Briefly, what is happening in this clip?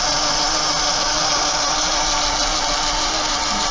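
Small electric motor and its drive mechanism running steadily, a loud, even whirring hiss with a faint hum underneath.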